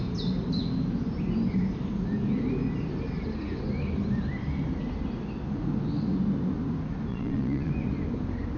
Im Landschaftsschutzgebiet Rumbach. Die Klänge der Vögel und ein Flugzeug quert den Himmel.
In the nature protection zone Rumbachtal. The sounds of birds and a plane crossing the sky.
Projekt - Stadtklang//: Hörorte - topographic field recordings and social ambiences